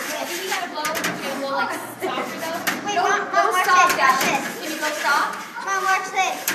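Children's voices chattering and calling out while they play, with a few short sharp knocks among them.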